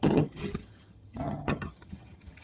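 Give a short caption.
Handling of a cardboard shipping box with a styrofoam liner: scattered scrapes and knocks as a knife pries the foam lid loose.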